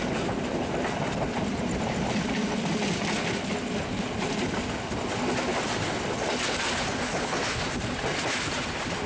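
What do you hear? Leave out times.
Passenger train running at speed, heard from an open coach window: a steady rumble with wheels clicking over rail joints.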